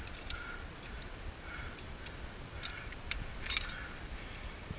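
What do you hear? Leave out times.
Metal climbing gear clinking.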